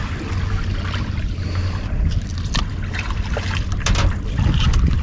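Wind rumbling on the microphone over small waves lapping in the shallows, with a few sharp clicks about halfway through and again later.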